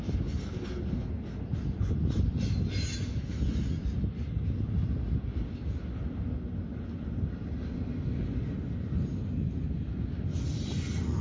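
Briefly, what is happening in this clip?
Double-stack intermodal container cars of a slowing freight train rolling past, a steady low rumble of wheels on rail.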